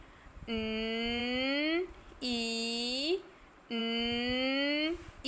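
A woman's voice sounding out the letter sounds 'n' and 'i' as long drawn-out tones, four held sounds of about a second each, every one rising in pitch at its end.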